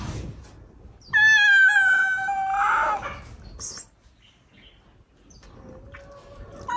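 An animal calling: one long, drawn-out call, falling slightly in pitch, about one and a half seconds in, and a shorter call near the end.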